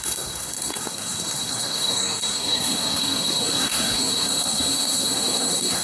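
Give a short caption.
A Hamburg U-Bahn train approaching and crossing an elevated bridge.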